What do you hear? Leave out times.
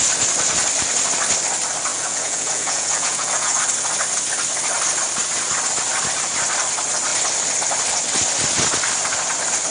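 CNC plasma torch cutting steel plate on a water table: a steady hiss of the plasma arc and its compressed air.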